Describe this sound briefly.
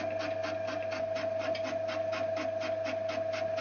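Metal-turning lathe taking roughing cuts in mild steel bar.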